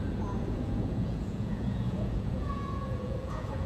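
Boeing 737 twin jet engines at takeoff thrust: a loud, steady low rumble that eases slightly as the airliner climbs away.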